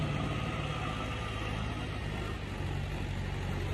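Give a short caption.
Engines running steadily: a ski boat's twin outboard motors pushing out through the surf.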